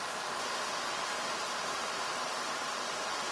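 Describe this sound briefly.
Four-row rice combine harvester running under load, its engine and cutting and threshing machinery making a loud, steady drone as it harvests lodged rice.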